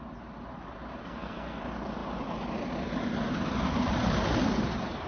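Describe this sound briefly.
Steam locomotive hauling a passenger train through a station at speed.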